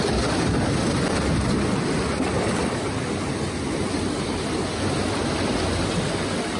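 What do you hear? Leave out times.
Sea waves surging and washing around concrete tetrapods.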